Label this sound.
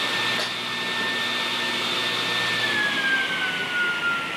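table saw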